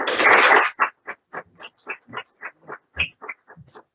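Audience applause: a dense burst of clapping for about a second that thins to a few steady claps, about four a second, dying away near the end.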